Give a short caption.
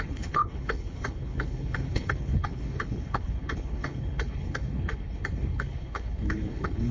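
Semi-truck's diesel engine idling with a low steady run, heard from inside the cab in the rain.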